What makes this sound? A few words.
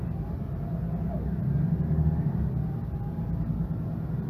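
bus engine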